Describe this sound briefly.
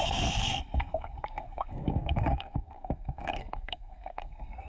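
Underwater scuba breathing.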